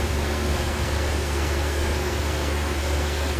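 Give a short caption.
Steady low hum with an even hiss over it, unchanging throughout: the constant background noise of the recording, with no other sound standing out.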